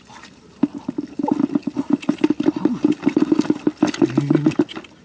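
Rhythmic splashing and sloshing of muddy water as a woven basket holding caught fish is swished through a shallow puddle, starting about a second in and stopping shortly before the end.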